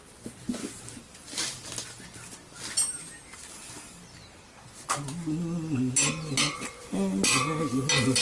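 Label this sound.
tyre lever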